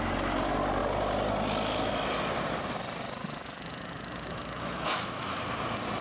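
Large tour bus driving past close by, its diesel engine running steadily, then road traffic noise as vehicles pass, with one short sharp sound near the end.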